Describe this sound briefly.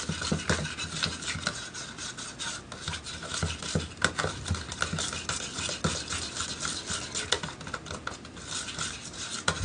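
An old metal butter knife stirring blue and red acrylic paint in a small plastic cup, the blade scraping and clicking against the cup's sides and bottom in quick repeated strokes.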